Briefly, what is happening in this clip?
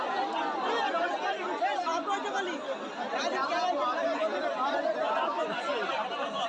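A large crowd of spectators talking at once: a loud, steady babble of many voices with no single voice standing out.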